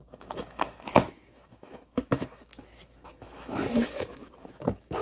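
Packaging and items being handled: scattered clicks and knocks with crinkling rustle, busiest about three and a half to four and a half seconds in.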